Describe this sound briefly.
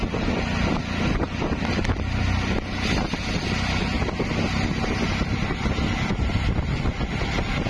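Steady running noise from inside a moving CNG auto-rickshaw: its small engine and tyre hiss on a wet road, with wind on the microphone.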